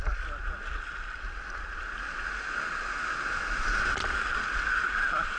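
Whitewater of a river rapid rushing around an inflatable kayak, a steady hiss with low rumbling bumps underneath, and one sharp knock about four seconds in.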